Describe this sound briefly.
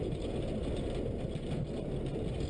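Steam train running along the track, heard from close beside it: a steady rumble of the wheels and running gear.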